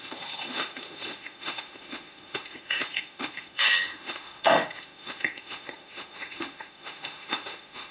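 Chewing a bite of pan-fried breaded chicken schnitzel, with many small crackles from the breading. About halfway through, a few sharp metal clinks and a knock from a kitchen knife against the plate and table.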